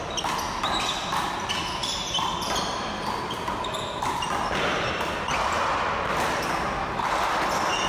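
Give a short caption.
Handball rally: the small rubber ball smacks repeatedly off the wall and off the players' palms, with short squeaks of sneakers on the court floor between the hits.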